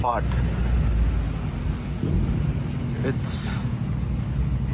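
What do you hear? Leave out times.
Road traffic.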